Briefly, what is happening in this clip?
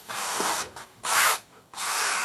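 Repeated rubbing strokes on a rough surface.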